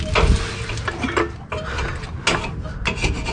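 Hand scraping against the subframe's bushing bore in irregular rasping strokes, a few of them sharper. The bore is being cleaned out so the new solid bushing will fit.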